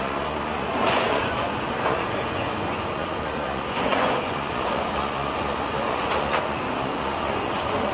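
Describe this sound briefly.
Steady rumble of vehicles and engines, swelling briefly a few times.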